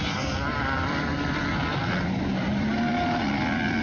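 Motocross dirt bike engines running on the track, the engine pitch rising and falling as the riders open and close the throttle.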